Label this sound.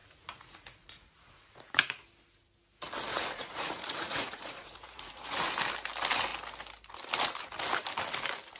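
plastic bag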